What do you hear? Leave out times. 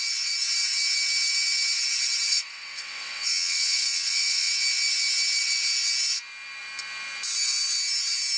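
Steel bowl gouge ground on the aluminium oxide wheel of a Vevor 8-inch variable-speed bench grinder.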